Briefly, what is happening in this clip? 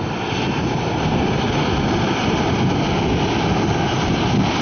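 Boeing 737-800's CFM56-7B turbofan engines running at low taxi power: a steady jet rush with a faint high whine, holding level throughout with no spool-up.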